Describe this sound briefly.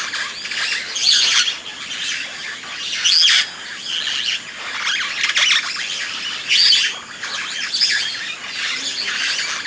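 Birdsong: a dense chorus of small birds chirping and twittering.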